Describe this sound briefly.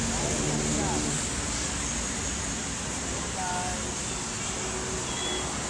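Steady road traffic noise, a continuous rumble of passing vehicles, with indistinct voices and a few short high chirps over it.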